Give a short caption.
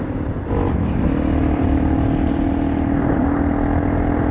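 Honda XR 250 single-cylinder motorcycle engine running at a steady, fairly constant pitch over a dense low rumble.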